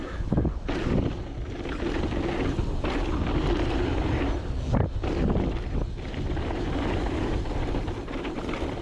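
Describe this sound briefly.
2023 Evil Wreckoning mountain bike riding fast down a dirt trail: knobby tyres rolling over packed dirt and loose gravel, the bike rattling, with wind buffeting the action camera's microphone. The steady noise dips briefly a few times.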